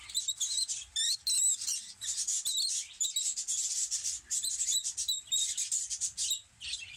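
Rosy-faced lovebirds giving rapid, shrill chirps and squeaks, a dense run of short high calls starting about half a second in, with scratchy clicks mixed in.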